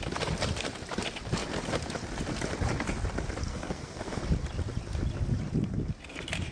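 Wind buffeting the microphone of a moving tandem bicycle, with a low rumble and a run of quick clicks and rattles from the ride. The buffeting eases off about six seconds in.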